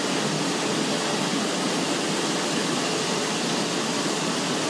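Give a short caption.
Printing presses running on a print-shop floor, making a steady, loud mechanical noise with no distinct rhythm.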